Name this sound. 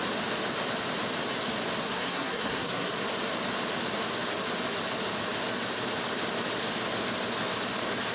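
truck engine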